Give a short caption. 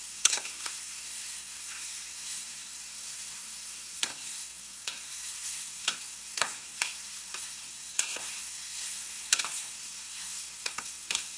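Stir-fried vegetable filling sizzling in a stainless steel skillet with the burner just switched off.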